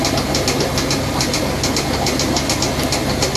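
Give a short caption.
Aquarium equipment running.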